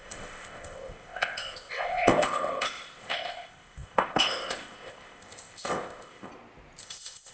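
Tableware clinking as food is served: spoons and serving utensils knocking against bowls, plates and a pot lid in a string of separate clinks, some ringing briefly.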